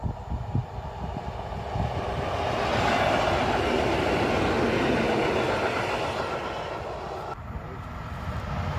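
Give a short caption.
Three electric trains passing at speed on an electrified main line, one after another. First a regional electric multiple unit rushes past.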